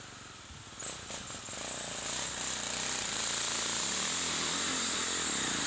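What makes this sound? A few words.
motorcycle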